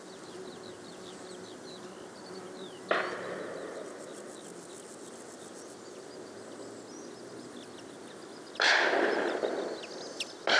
Bere Regis, UK - Yellowhammer and shotguns
I went to check out this site as I had been told it had a good Nightjar population. I was greeted by a Marsh Harrier and a lovely male Yellowhammer. The recording also has a Skylark and Linnet in the background. Recorded on my Sony M10 placed directly in a parabolic reflector using the internal mics.